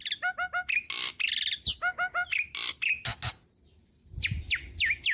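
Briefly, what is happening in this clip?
Black-winged starling (jalak putih) singing.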